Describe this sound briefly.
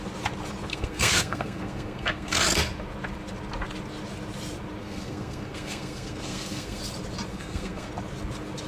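Watercolor paper being torn along the edge of a steel ruler.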